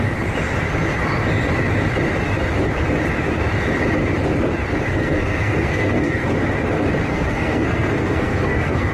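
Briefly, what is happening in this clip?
Running noise heard from inside a JR East E531 series electric train at speed: a steady rumble of wheels on rail with a steady high whine over it, and now and then a faint clack over the track.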